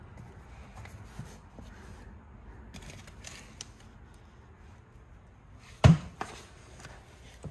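Foam and paper packing rustling as a boxed steel swivel seat base is unwrapped by hand, with a few small ticks. A single loud thump comes about six seconds in, followed by a smaller one.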